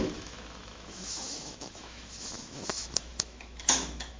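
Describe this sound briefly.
A minibar fridge's glass door thumps shut.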